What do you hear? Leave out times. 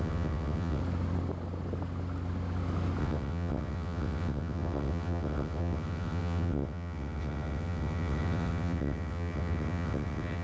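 Sightseeing boat's engine running with a steady low drone, heard from on board, under a haze of wind and water noise.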